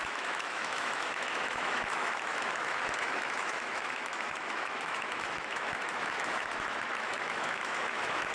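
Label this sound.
applause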